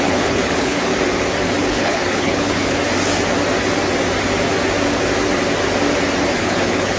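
Steady droning hum with a rush of air from a room cooling appliance, running at an even level without change.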